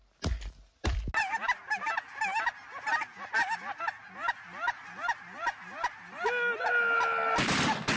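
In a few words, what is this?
geese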